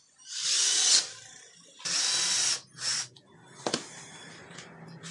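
Cordless drill-driver running in two short bursts, driving screws into laminated board, followed by briefer spurts and a sharp knock about three and a half seconds in.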